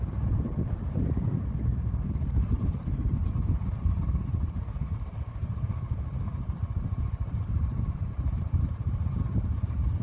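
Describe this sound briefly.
Motorcycle engine running steadily as the bike rides along a rough track.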